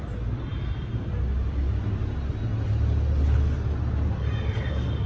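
Low steady rumble of passing road traffic, swelling in the middle, with faint high thin tones and a short rising squeak near the end.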